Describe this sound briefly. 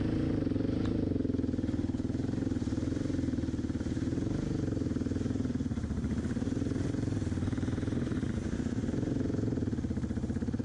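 Yamaha Raptor sport quad's single-cylinder four-stroke engine running steadily on a rough dirt trail, its revs rising and falling slightly.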